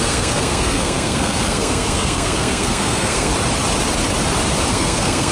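Water rushing out of a dam's outlet tunnel and churning into whitewater below: a loud, steady rush with no let-up.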